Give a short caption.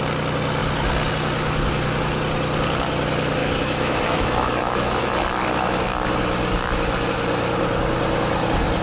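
Beechcraft A36 Bonanza's six-cylinder piston engine and propeller running steadily at low taxi power.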